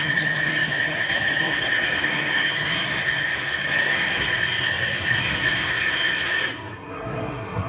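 Mazak CNC lathe turning a crankshaft, the tool cutting one of its journals: a steady machine whine with a strong high steady tone and a hiss of cutting. About six seconds in, the high hiss drops out and the sound briefly gets quieter, leaving the lower running sound.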